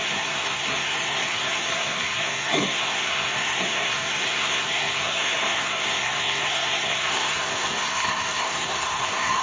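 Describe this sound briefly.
Sawmill band saw headrig running steadily, its blade sawing dry bengkirai (yellow balau) timber into beams. The whine and rasp change in tone a few times.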